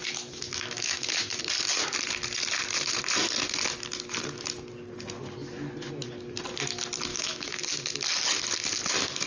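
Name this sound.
card pack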